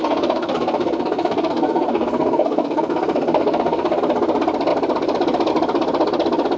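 Diesel engine of a passing river barge running steadily with a rapid, even beat.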